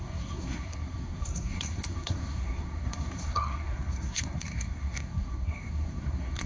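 Eggshells being tapped with a knife and broken open by hand: a scatter of short, sharp clicks and cracks over a steady low rumble.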